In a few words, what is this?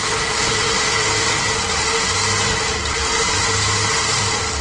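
shop vacuum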